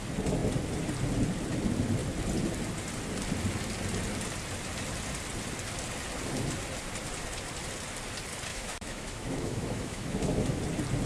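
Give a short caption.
Heavy, steady rain with low rolling thunder rumbles that swell up several times.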